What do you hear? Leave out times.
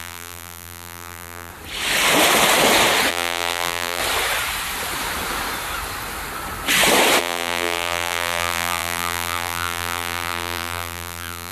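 Ocean surf washing onto a beach.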